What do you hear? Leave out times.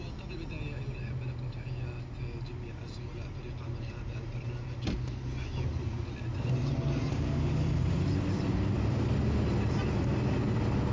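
Car engine and road noise heard from inside the cabin.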